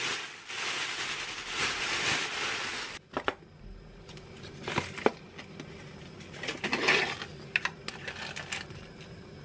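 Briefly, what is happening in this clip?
Plastic wrap and packaging crinkling and rustling as sliced raw meat is handled into plastic-lined bowls, with scattered light clicks and knocks on the counter.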